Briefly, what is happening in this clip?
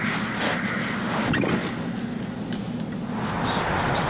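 Eerie film score dying away.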